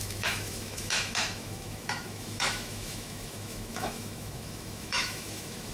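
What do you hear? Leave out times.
Metal spoon scraping and tapping against a nonstick frying pan as sliced red onions are stirred, over the faint sizzle of the onions starting to fry in olive oil.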